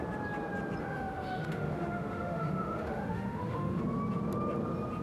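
A siren wailing: its pitch slides slowly down for about three seconds, then rises again. Under it runs a steady low rumble.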